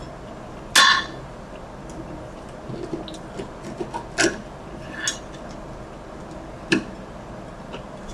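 Knife and fork clinking and scraping on a plate while cutting boneless chicken wings. A sharp clink comes about a second in, then a scatter of softer clicks and taps, with one more sharp clink near the end.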